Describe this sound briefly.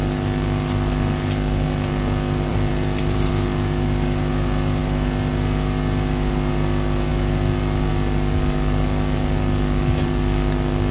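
Steady electrical mains hum with its stack of overtones and a faint hiss beneath, unchanging throughout.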